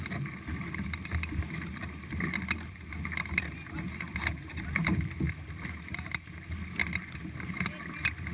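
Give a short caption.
Water rushing and splashing along the hull of a four-person racing canoe under hard paddling, with the slosh of paddle strokes. Irregular low rumbles of wind buffet the microphone.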